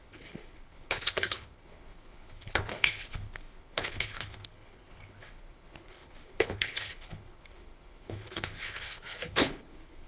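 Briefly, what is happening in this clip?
Steel spoon scraping and clinking against a stainless steel bowl in irregular strokes as thick urad dal chutney is stirred together with chopped onion pieces.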